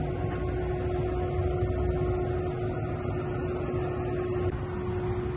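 Steady mechanical hum: one constant tone over a low rumble. The rumble shifts and drops slightly about four seconds in.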